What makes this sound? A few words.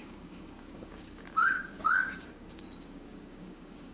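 cat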